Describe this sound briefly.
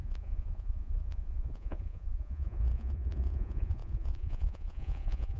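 Road and engine noise of a moving car heard from inside the cabin through a dashcam microphone: a steady, loud low rumble.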